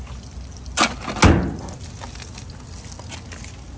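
Two metal clanks about half a second apart, the second louder with a short ringing tail: a metal kitchen-hood baffle filter being set down on the ground.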